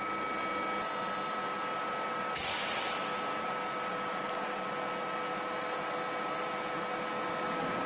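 Okuma LB 200-6 CNC lathe running with a steady hum and two constant tones. About two and a half seconds in there is a sudden noisy burst that fades over about half a second, and a couple of short clicks come near the end.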